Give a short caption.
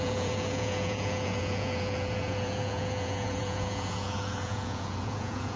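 Concrete boom pump truck's diesel engine running steadily under load, with a constant whine over a low drone.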